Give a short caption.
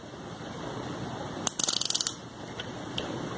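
Click and ratchet of a circa-1865 key-wind pocket watch, ticking off in short rapid trains as the key is turned to wind the mainspring.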